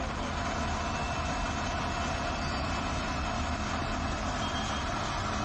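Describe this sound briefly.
Electric blender motor running steadily, blending avocado milkshake in a plastic jar.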